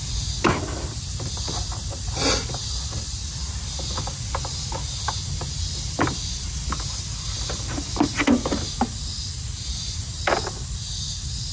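Scattered clicks, taps and knocks of hands working a riding mower's plastic fuel tank and its fittings loose, with a short scrape about two and a half seconds in and a cluster of sharper knocks near nine seconds. A steady high insect chirring runs underneath.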